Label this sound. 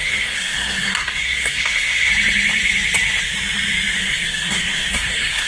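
insects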